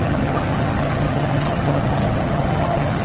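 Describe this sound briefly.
Crickets chirping steadily in a fast, even pulse, over a low steady hum.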